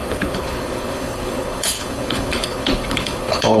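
Light metallic clicks and taps as a preset T-handle torque driver is fitted to and turned on the steel clamp bolts of a rifle chassis. There is one sharper click a little under two seconds in, and a few smaller ones after it.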